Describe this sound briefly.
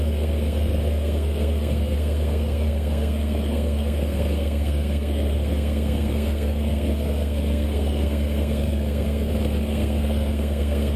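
Cessna 152's four-cylinder Lycoming O-235 engine and propeller droning steadily inside the cabin, holding one constant power setting.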